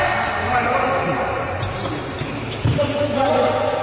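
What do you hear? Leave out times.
Futsal ball struck and bouncing on an indoor court, with several sharp kicks standing out, among players' indistinct shouts, all echoing in a large hall.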